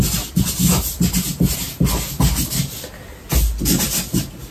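Marker pen writing on a paper chart: faint, short scratchy strokes, with a brief pause about three seconds in.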